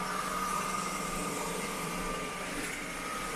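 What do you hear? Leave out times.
Roomba S9+ robot vacuum running: a steady whine from its motor and suction fan, with a few faint clicks.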